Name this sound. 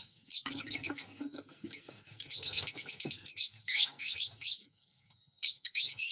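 lovebird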